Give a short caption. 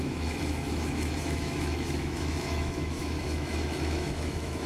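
Diesel engines of a Caterpillar 12K motor grader and a Caterpillar CS533 single-drum soil compactor running as they work.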